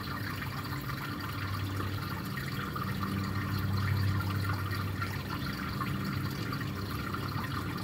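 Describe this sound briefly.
Shallow brook water trickling and splashing over stones in a small riffle, a steady unbroken flow.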